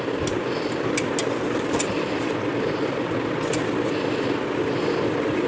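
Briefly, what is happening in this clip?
Steady background noise, with scattered small clicks and rustling as steel tiffin boxes are packed into a zippered fabric lunch bag.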